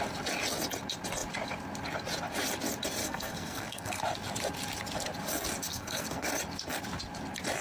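Close-miked eating of a sauced sheep's head: wet chewing and mouth clicks, with meat being torn apart by gloved hands and irregular crackling throughout.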